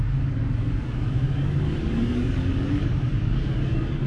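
Street traffic ambience: a steady low rumble of passing cars on the road.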